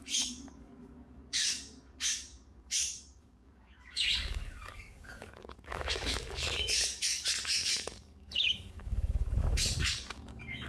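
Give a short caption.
Pet budgerigars chirping and chattering in quick, irregular bursts of short high calls, some loud and close, with a few low thumps in between.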